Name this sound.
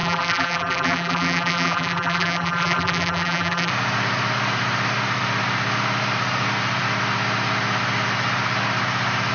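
motorcycle engine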